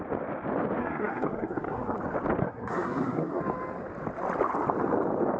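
Wind buffeting the microphone in a loud, uneven rush, over water splashing and sloshing around a paddled kayak on choppy water.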